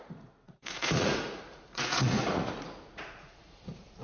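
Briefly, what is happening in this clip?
Wooden boards of an old paddle boat being pried and knocked loose.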